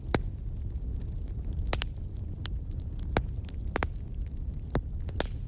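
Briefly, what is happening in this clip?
Crackling fire: a steady low rumble with sharp, irregular pops and snaps.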